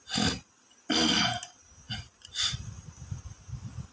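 A person clearing their throat twice, the second time louder and longer, followed by faint low rumbling.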